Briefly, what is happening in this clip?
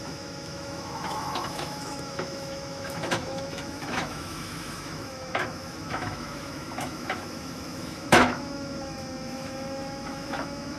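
JCB 3DX backhoe loader digging with its backhoe arm: a steady engine and hydraulic whine that wavers in pitch as the load changes, broken by scattered sharp clanks and knocks.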